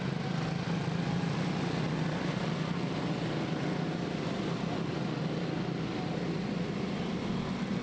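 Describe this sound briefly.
Quarter midget race cars' small engines buzzing steadily as they lap the track, the pitch wavering slightly as cars pass.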